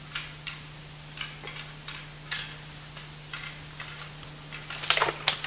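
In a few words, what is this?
twigs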